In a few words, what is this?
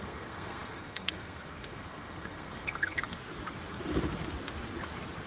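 parrot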